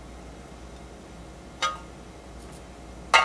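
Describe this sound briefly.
Metal kitchen tongs and a frying pan clinking while food is plated.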